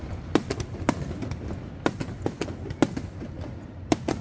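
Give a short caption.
Aerial fireworks display.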